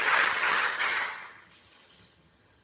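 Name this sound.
audience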